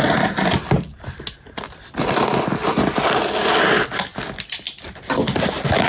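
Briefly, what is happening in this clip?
Cardboard box being cut open with a utility knife and pulled apart: irregular rustling and tearing of cardboard and paper.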